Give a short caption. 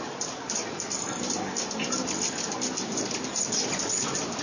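Hummingbirds calling: a string of very high, thin chip notes and short squeaks in quick, irregular succession.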